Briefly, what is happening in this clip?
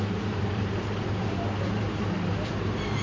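Steady machine hum over a constant rushing noise, with a deep drone that does not change.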